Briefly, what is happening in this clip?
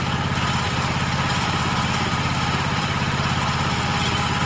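Small gasoline engine on a Woodland Mills HM130MAX bandsaw mill running steadily without load.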